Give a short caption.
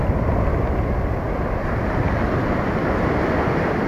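Ocean surf breaking and washing up the beach, with wind rumbling on the microphone: a steady rushing noise.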